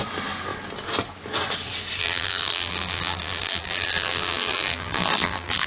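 Paper artist tape being peeled slowly, at an angle, off the edge of a dried fiber-based photographic print: a faint crackling tear with a few small ticks.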